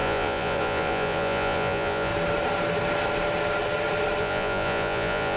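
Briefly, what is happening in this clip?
1978 Chevy Stepside pickup cruising at a steady speed, heard from inside the cab: a constant engine and drivetrain hum with road noise and a steady whine.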